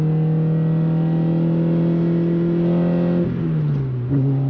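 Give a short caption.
Toyota Corolla TS engine and sport exhaust heard from inside the cabin, pulling through the gears.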